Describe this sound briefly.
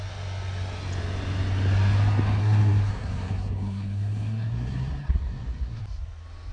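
UAZ Patriot SUV's 2.7-litre four-cylinder engine driving past through deep snow. The engine note grows steadily louder as it approaches.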